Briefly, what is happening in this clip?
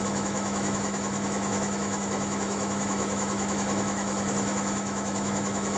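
Bench mill-drill running.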